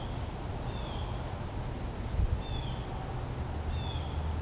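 A bird repeating a short, high, falling chirp five times, about once a second, over a faint steady high whine and low hum. There is a soft thump a little past halfway.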